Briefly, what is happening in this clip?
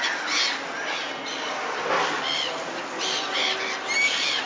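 Seagulls squawking, many short calls coming irregularly and overlapping.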